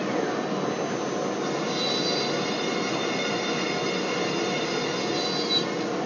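CNC router spindle cutting bolt holes in MDF with a quarter-inch upcut spiral bit, over the steady rushing noise of the dust collection. A thin high whine comes in about two seconds in and stops near six seconds.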